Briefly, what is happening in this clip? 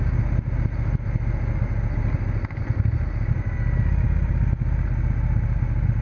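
Motorcycle engine running at road speed during a ride, under a heavy, steady low rumble of wind on the microphone. The engine pitch wavers slightly, and the loudness dips briefly now and then.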